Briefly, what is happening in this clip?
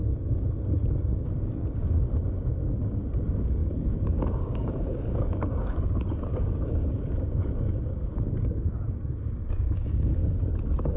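Wind buffeting the microphone of a camera mounted on a mountain bike riding over beach sand, a continuous low rumble broken by scattered knocks and rattles from the bike.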